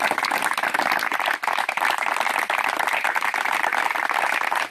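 Applause from a small audience: many hands clapping steadily.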